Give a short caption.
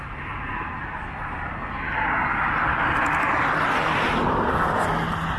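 A vehicle passing by.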